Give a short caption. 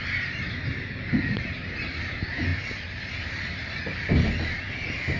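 A breeding colony of black-headed gulls calling all at once, a dense, unbroken chorus of overlapping cries, with wind buffeting the microphone underneath.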